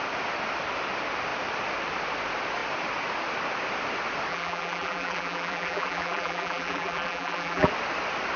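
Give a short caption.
Steady rain falling on trees, an even hiss.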